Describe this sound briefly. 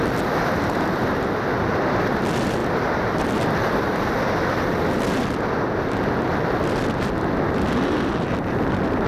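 Steady rush of airflow buffeting the microphone of a camera carried on an Alula Evo discus-launch glider in flight, a dense noise strongest in the low and middle range. There is no motor sound, since the glider is unpowered.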